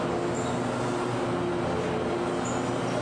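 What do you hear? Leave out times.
Corrugated cardboard production line running: a steady machine drone with a constant low hum of several held tones, unchanging throughout.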